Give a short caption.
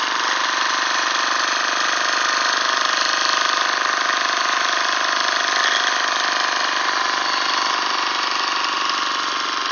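Gas-fired live-steam model traction engine (Mercer type 2) running.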